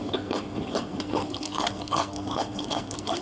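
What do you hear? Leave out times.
Biting and chewing a pink crumb-coated ice cream bar.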